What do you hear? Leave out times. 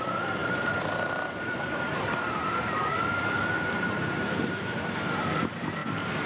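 Paramotor engine droning overhead.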